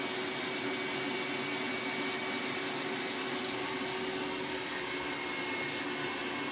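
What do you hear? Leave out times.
A carpet-cleaning extraction machine runs as its floor wand is passed over the carpet, the vacuum pulling the water back out of the pile. It makes a steady, loud suction rush with a steady hum under it.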